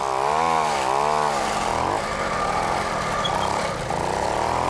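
Puch moped's small two-stroke engine revving up and down several times as it pulls away, then rising to a steadier, higher note near the end.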